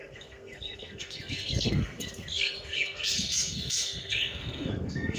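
Small birds chirping in quick, overlapping calls, busiest and loudest about three seconds in.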